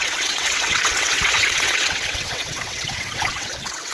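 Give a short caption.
Shallow floodwater running across a street, a steady rushing and trickling of water.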